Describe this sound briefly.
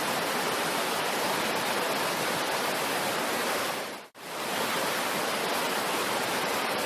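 Waterfall: water rushing steadily down a rocky cascade.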